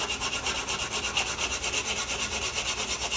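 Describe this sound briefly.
White Conté crayon scratching across black drawing paper in rapid, even back-and-forth hatching strokes, laid on lightly to build a pale tone. The sound is faint.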